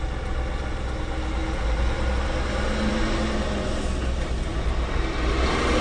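Truck engine idling steadily in stopped traffic, a low hum heard from inside the cab. Near the end an engine tone rises in pitch as a vehicle speeds up.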